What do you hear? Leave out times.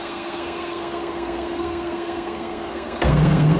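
Realme TechLife robot vacuum running.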